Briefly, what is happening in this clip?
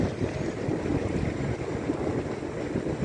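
Wind buffeting the microphone over the steady low rumble of a ship's engine under way.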